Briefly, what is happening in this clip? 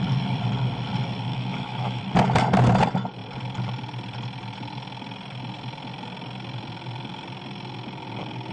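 Steady rolling and wind noise on a bicycle-mounted camera's microphone during a ride, with a low hum underneath.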